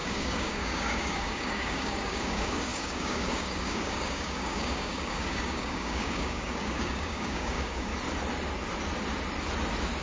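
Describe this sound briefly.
Double-stack container freight train passing close by, its wagons' wheels rumbling and rattling steadily over the rails.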